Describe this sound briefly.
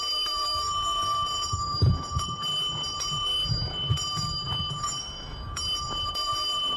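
Loud, almost unbroken ringing of a cowbell hung on a grazing cow's neck strap, jangling as the cow feeds, with a few brief breaks.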